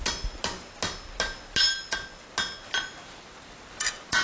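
Hand hammer striking a red-hot steel bar over the horn of an anvil, bending the bar into a curve. The blows ring and come steadily, about three a second. They stop for about a second near three seconds in, then two more blows land near the end.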